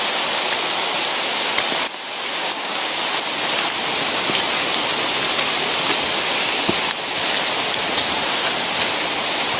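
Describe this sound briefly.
Steady rushing hiss of rain and running water, with a few brief knocks scattered through it.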